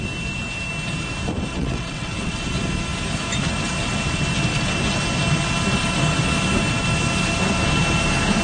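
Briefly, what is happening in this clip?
Heavy equipment engines running steadily at a truck unloader taking asphalt millings from a bottom-dump trailer, with a constant high-pitched whine over the low engine noise.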